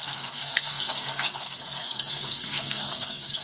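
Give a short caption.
Boiled eggs coated in turmeric and salt sizzling steadily as they fry in hot oil in a kadai, with a fine continuous crackle.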